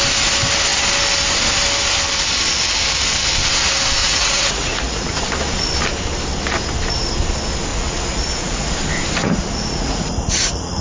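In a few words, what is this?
spray paint can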